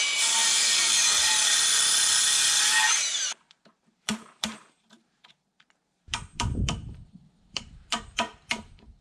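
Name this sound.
circular saw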